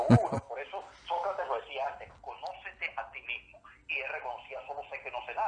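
Continuous talk from a voice with the thin, narrow sound of a phone line, with a brief low thump in the first half-second.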